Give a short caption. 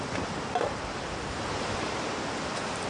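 Steady rush of wind.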